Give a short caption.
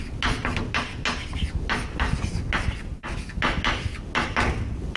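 Chalk writing on a chalkboard: a quick, uneven run of short taps and scrapes as letters are written.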